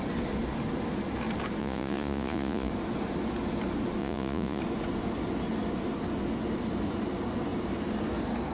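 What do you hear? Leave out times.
Steady engine and road rumble heard inside a moving van's cabin.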